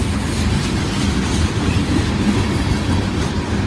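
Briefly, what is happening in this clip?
Freight train of tank cars rolling past close by: a steady low rumble of wheels on rail, with faint scattered clicks.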